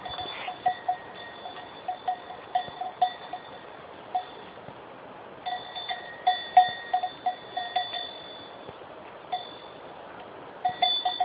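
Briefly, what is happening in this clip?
A goat's metal bell clanking irregularly as the animal moves, in runs of quick strikes broken by short pauses.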